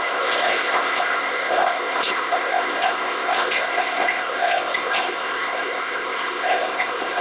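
Large kitchen knife scraping and chopping at leek roots over a stainless-steel sink, giving irregular sharp clicks and knocks, with tap water running steadily into the sink.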